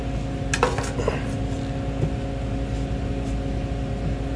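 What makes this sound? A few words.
metal parts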